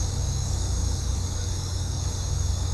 Station North Mews, Baltimore, MD, USA - Bug light
There is an electric bug light that killed a couple bugs during the recording, with cars and other sounds in the back.